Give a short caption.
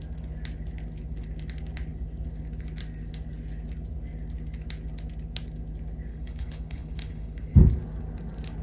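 Budgerigars cracking and husking seeds from a mixed seed feed in a person's palm: a constant scatter of tiny quick clicks over a low steady hum.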